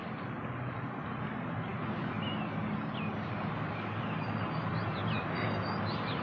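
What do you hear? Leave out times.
A steady low rumble that slowly grows louder.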